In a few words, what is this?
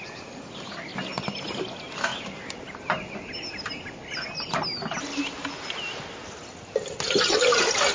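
pouring water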